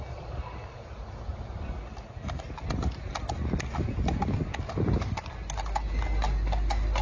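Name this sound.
horse hooves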